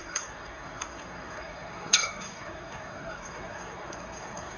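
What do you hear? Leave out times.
A steel spoon clinking and scraping against a bowl while stirring a thick spice marinade.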